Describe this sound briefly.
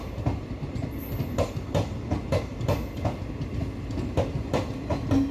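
Indian Railways passenger coaches rolling past at speed, their wheels clicking rapidly and repeatedly over the track above a steady rumble and hum.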